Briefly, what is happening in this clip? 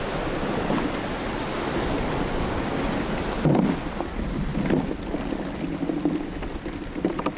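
A cast net's load of glass minnows (anchovies) and pilchards, with seawater, is shaken out into a hard plastic cooler. It makes a dense, rain-like pattering of small fish landing, with scattered knocks. Before that there is a steady rush of surf and wind.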